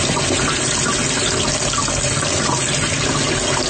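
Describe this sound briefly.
Kitchen tap water splashing onto broccoli florets in a plastic colander in the sink as they are rinsed.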